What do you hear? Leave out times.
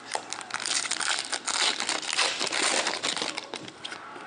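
A foil trading-card pack wrapper crinkling and tearing as it is ripped open.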